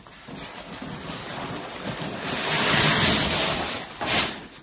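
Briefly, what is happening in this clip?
Nylon shell of a down sleeping bag rustling and swishing as it is pulled out and shaken.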